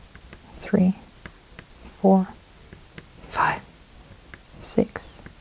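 Soft, almost whispered counting of stitches, with faint small ticks from a needle and embroidery floss passing through cross-stitch fabric between the words.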